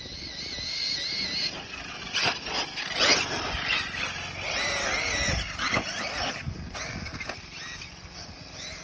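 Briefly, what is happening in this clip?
Radio-controlled off-road buggy running on the track, its motor whine wavering up and down in pitch.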